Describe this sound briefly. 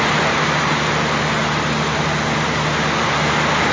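Heavy monsoon rain pouring down steadily as a dense, even hiss, with a low steady hum underneath.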